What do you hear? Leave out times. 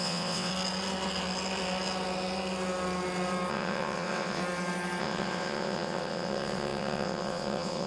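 Two-stroke CMB 26cc petrol engine of an RC racing boat running at speed through its tuned exhaust, a steady high-pitched buzz.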